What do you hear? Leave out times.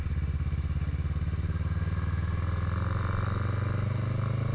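Kawasaki ER-6n's parallel-twin engine running at road speed, muffled by a waterproof camera case.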